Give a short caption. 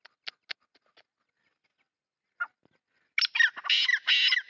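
Male black francolin calling.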